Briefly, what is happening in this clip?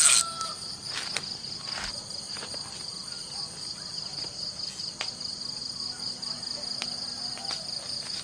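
A steady night chorus of crickets, a continuous high-pitched trilling.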